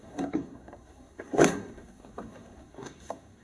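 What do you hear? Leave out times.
Plastic knocks, rubs and clicks as the IPL handpiece's plastic connector plug is handled and pushed into its socket on the machine.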